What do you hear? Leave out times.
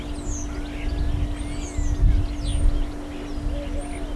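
Outdoor ambience: scattered faint bird chirps and twitters over a low rumble, with a steady low hum underneath.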